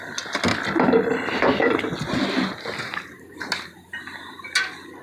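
Sharp knocks and clanks from people moving about and handling gear in an aluminium fishing boat. A handful of separate knocks, loudest in the first two seconds and sparser after.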